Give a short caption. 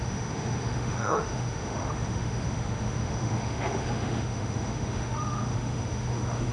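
An owl hooting.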